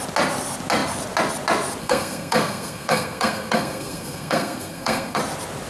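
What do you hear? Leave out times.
Whiteboard marker tapping against the board while writing.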